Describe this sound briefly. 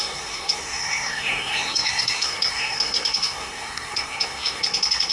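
Small birds singing and calling: many short chirps and whistled notes.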